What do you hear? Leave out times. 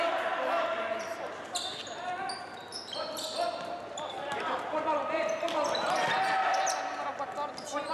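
Basketball being dribbled on a hardwood court, with voices calling out during play, echoing in a large sports hall.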